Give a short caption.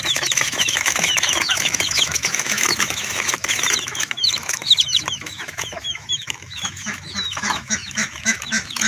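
A group of young chicks peeping steadily, many short, high, falling chirps overlapping without pause.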